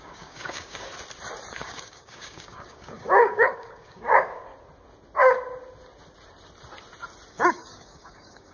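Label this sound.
dog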